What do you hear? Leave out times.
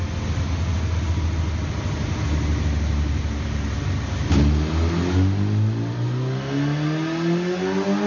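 Kawasaki ZX-14R's inline-four with a full Akrapovic exhaust running on a motorcycle dyno: the revs rise and fall several times, hold fairly steady.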